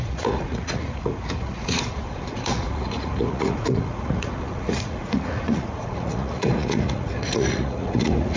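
18 mm bevel-edge chisel cutting the waste out of a through dovetail in timber, a little at a time: irregular short, sharp taps of steel into wood, about one a second, bunched in places.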